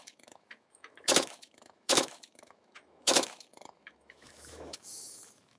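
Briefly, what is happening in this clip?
M2 carbine firing .30 Carbine in full-auto bursts.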